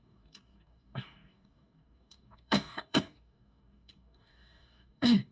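A woman coughing in separate short coughs: a quick pair in the middle and the loudest cough near the end. Chili from the food she is eating keeps catching in her throat.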